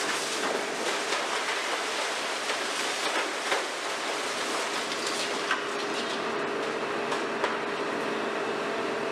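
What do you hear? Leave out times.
High-reach demolition excavator running steadily, its engine and hydraulics giving a constant drone with a steady whine.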